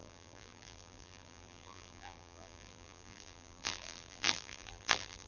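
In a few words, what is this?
bamboo chopping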